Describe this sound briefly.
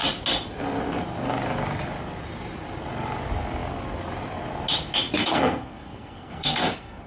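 Two Infinity Nado spinning tops battling in an arena: a faint whirr of spinning, broken by sharp clacks in small groups as the tops collide.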